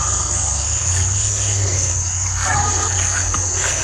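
Crickets chirring in a steady high-pitched drone.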